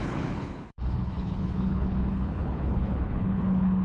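Road traffic noise from vehicles going past, broken by an abrupt cut to silence about a second in. After the cut, steady traffic continues with a low engine drone that grows stronger near the end.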